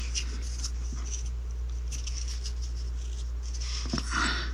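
Fingers pressing and smoothing oil-based Monster Clay onto a thin wooden rifle-stock armature: soft scratchy rubbing with small clicks, and a longer rub about four seconds in. A steady low hum runs underneath.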